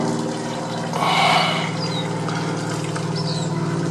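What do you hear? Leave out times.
Steady trickling water with a constant low hum underneath, as from a backyard pond's pump.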